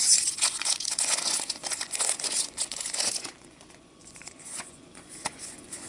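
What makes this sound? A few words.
booster pack wrapper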